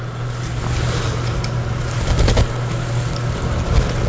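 Steady low hum with low rumbling handling noise, and a few light clicks about two and a half seconds in and again at the end, as the plastic dropper-post remote lever and its clamp are handled on the handlebar.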